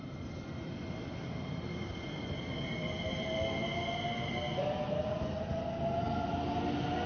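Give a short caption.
JR West 227 series electric train accelerating away from the platform: its traction inverters and motors whine, several tones rising steadily in pitch.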